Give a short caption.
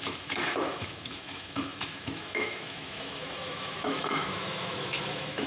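Wooden spatula stirring and scraping an onion-tomato masala against the sides of an aluminium pressure cooker in irregular strokes, over a steady sizzle of the masala frying in oil.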